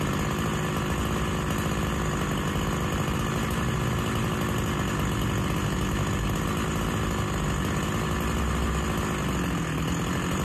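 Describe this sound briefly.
Freshly rebuilt Husqvarna 365 SP two-stroke chainsaw running steadily while cutting dry oak, its pitch wavering slightly but never dropping off.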